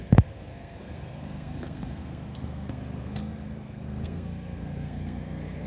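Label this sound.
ATV engine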